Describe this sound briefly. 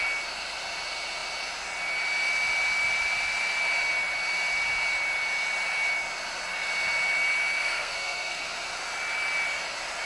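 Electric hot-air blower running steadily, a rush of air with a constant high whine, heating heat shrink tubing to shrink it onto a handle. The level swells and dips a little as the nozzle is moved about.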